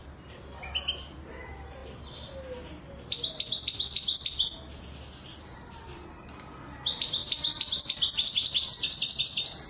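Caged Moroccan widani goldfinch (European goldfinch) singing. After a few faint short calls it gives two loud bursts of fast repeated high notes, a short one about three seconds in and a longer one about seven seconds in.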